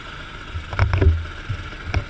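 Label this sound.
kart engine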